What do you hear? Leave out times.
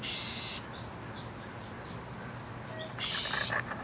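Birds calling outdoors.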